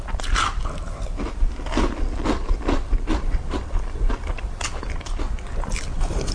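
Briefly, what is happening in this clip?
Close-miked biting, crunching and chewing of crisp sesame-topped biscuits dipped in milk, many sharp crunches in quick succession.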